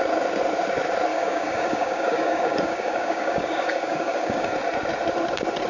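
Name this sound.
background noise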